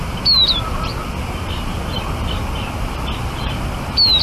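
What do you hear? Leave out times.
Small songbirds chirping.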